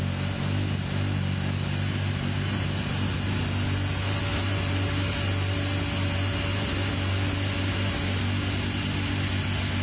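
Mazda 13B Turbo II twin-rotor engine in a 1982 first-generation RX-7 running at a steady idle, with an even, unchanging note and no revving.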